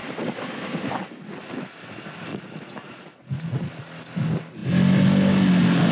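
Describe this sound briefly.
50cc moped being ridden: wind rush and engine noise.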